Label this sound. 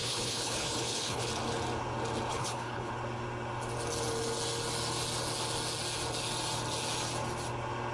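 wood lathe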